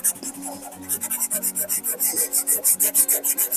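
Kalour pastel pencil scratching on paper in rapid short back-and-forth strokes, about five a second, with a brief pause about half a second in. The pencil is pressed very hard because its pigment is hard to lay down and it scratches.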